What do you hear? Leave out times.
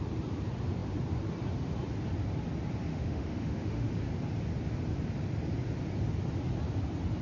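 Cold lahar: a mudflow of thick, muddy water carrying stones, rushing steadily down the river channel.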